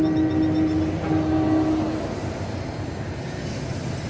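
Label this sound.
train horn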